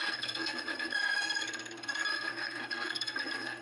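Borkey key-duplicating machine cutting a Schlage key blank: the cutter wheel rasps steadily against the metal over the motor's steady hum, swelling as it is drawn through passes about a second in and again about two seconds in, then easing near the end.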